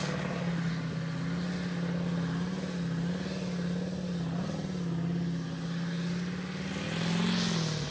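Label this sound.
truck engine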